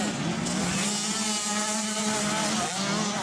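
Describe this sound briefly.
Several 65cc two-stroke motocross bikes racing, engines overlapping and revving up and down as the riders work the throttle through the track.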